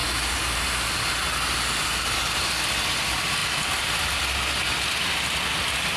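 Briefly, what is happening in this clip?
OO gauge model trains running on the layout, with a ViTrains Class 37 model diesel passing close: a steady rolling hiss of wheels on track with a faint motor hum underneath.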